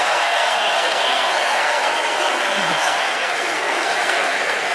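Large arena crowd applauding, with crowd voices mixed in, at a steady level throughout.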